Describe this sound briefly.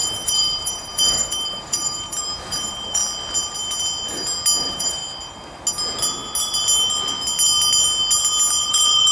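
Several cowbells worn by grazing cattle ringing and clanking close by. Their tones at different pitches overlap in no steady rhythm.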